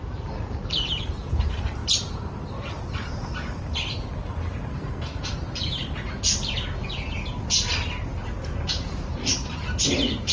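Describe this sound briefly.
Caged songbirds singing.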